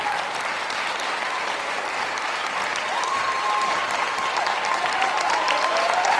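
Audience applauding steadily, with a few voices calling out over the clapping for a while past the middle.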